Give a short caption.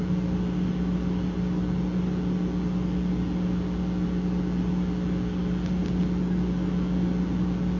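A steady, unbroken hum with constant low tones over a hiss, holding the same level throughout; no bird call stands out above it.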